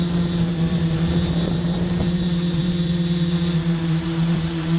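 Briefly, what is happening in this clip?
Quadcopter drone's electric motors and propellers humming steadily, heard up close on board, with a constant high whine and small shifts in pitch.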